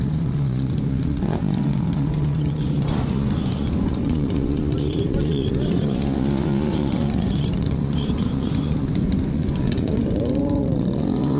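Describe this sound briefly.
Several motorcycle engines revving up and down in slow-moving group traffic over steady wind and road noise.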